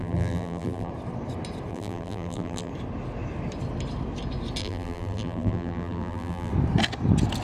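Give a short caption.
Metal hand-tool clicks and clinks from a ratchet working the nut of a windscreen wiper arm.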